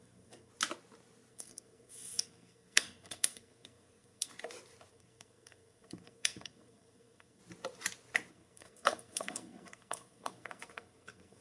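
Thin clear plastic container being handled: fingers pressing and tapping on its lid, giving scattered, irregular sharp clicks and crackles, with a short rustle about one and a half seconds in.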